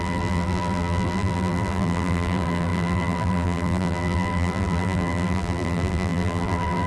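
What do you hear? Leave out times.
Loud, steady engine noise inside the cabin of a military aircraft in flight, with a constant high whine running through it.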